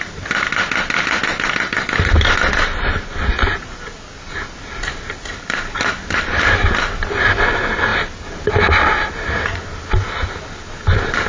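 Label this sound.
camera handling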